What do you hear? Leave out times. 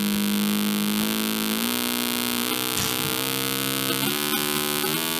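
A buzzing tone from a small speaker driven by a 555 timer running as an astable oscillator on a breadboard. Its pitch jumps in small steps several times as the potentiometer that sets the timing resistance is turned.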